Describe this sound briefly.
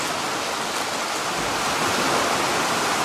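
Water pouring from a pipe and splashing into a fish pond: a steady rushing and splashing.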